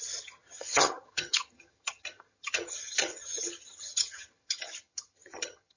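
Eating by hand: fingers mashing and mixing food against a plate, with chewing and wet mouth smacks, heard as a string of short, irregular clicks and crackles.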